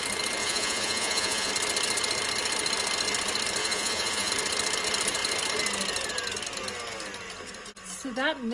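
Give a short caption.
KitchenAid ProLine stand mixer running with its wire whip beating egg whites into meringue foam: a steady whir with a thin motor whine.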